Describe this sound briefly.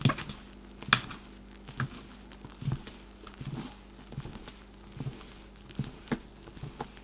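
A rubber spatula folding thick sponge-cake batter in a glass bowl.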